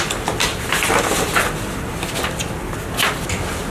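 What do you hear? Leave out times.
Paper rustling and flicking as the pages of a manila folder are leafed through.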